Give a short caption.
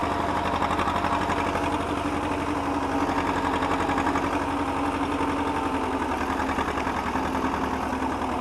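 Vladimirets T-25 tractor's two-cylinder air-cooled diesel running steadily under load while pulling a plough through stubble.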